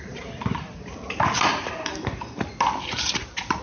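A small rubber handball being played: a string of sharp smacks as it is struck by a gloved hand, hits the concrete wall and bounces off the asphalt court. The loudest smacks come about one and a half seconds in and again around the three-second mark.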